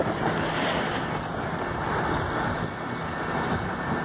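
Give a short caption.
Sea waves washing against a rocky shore, with wind buffeting the microphone as a steady rushing noise.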